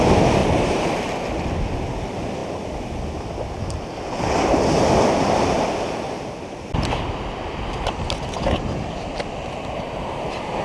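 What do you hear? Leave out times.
Surf washing up on a sandy beach.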